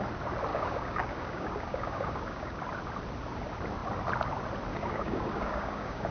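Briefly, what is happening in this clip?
Kayak paddling: paddle blades dipping and splashing in calm water, with a few sharper splashes here and there.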